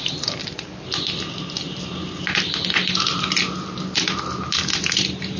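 Soaked bar soap being crushed and squeezed in gloved hands: faint, irregular soft crunching and squishing crackles, bunched about two seconds in and again about four seconds in.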